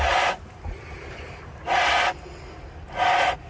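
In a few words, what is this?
pig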